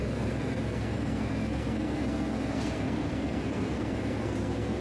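Steady low mechanical rumble of a running vehicle engine, with a constant low hum.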